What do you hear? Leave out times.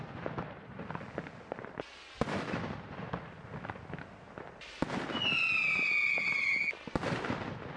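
Fireworks.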